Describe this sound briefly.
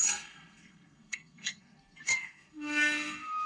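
A series of short animal calls, some with a wavering pitch, with a few sharp clicks between them.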